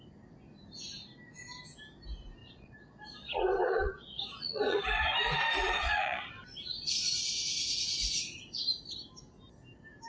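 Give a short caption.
Small birds chirping on and off.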